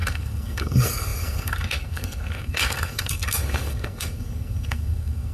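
Plastic parts of a large Transformers Optimus Primal action figure clicking and clacking as they are handled and moved, with a few sharper clacks around the middle, over a low steady hum.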